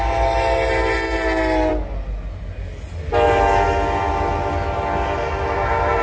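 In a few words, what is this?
train horn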